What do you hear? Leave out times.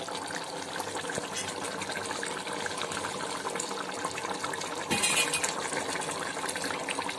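Watery chicken curry boiling steadily in a large pot. A metal ladle stirs through it and knocks against the pot a few times.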